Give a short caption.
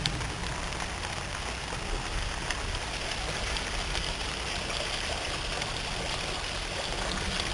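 Heavy rain falling steadily on wet pavement and muddy standing water, a dense hiss with scattered drop ticks and a low rumble underneath.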